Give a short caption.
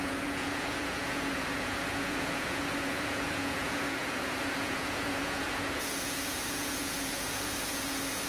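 Ring spinning frame running: a loud, steady machine whir with a steady hum underneath.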